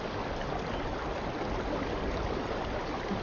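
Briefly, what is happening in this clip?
Rough sea surf breaking over rocks.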